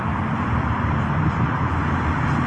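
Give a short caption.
Dense motorway traffic: a steady, unbroken drone of engines and tyres, strongest in the low end.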